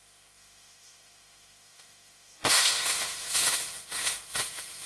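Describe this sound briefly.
Footsteps crunching and rustling through dry leaf litter, with insects trilling steadily at a high pitch.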